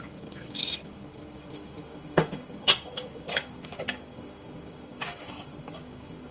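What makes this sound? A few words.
kitchen tap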